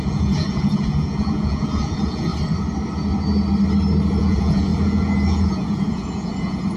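Inside an ElDorado National Axess BRT bus: its Cummins Westport L9N natural-gas engine drones steadily under the cabin's road rumble. The lowest part of the drone drops away about five seconds in.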